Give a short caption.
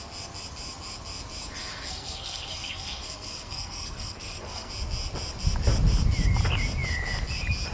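Steady pulsing chorus of cicadas in the pines, with a few short bird chirps and footsteps on a dirt path.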